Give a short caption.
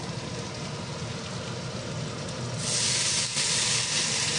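Onion and spice masala frying in oil in a kadai, stirred with a spatula.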